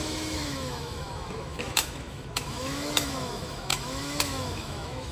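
A display handheld cordless vacuum cleaner being handled: several sharp plastic clicks from its switch and parts, and three short humming tones that rise and fall. These sit over a steady low hum.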